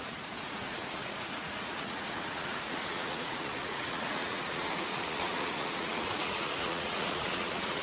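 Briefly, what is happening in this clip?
Creek at full flood: a steady rush of fast-moving floodwater, gradually getting louder.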